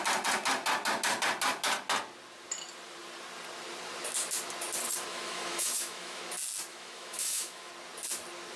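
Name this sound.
MIG welder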